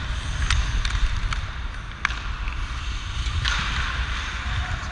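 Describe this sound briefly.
Hockey skate blades scraping and carving on rink ice in swelling strokes, over a steady rumble of wind on a helmet-mounted camera's microphone, with scattered sharp clacks of sticks and puck.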